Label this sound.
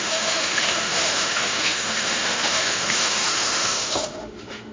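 water tap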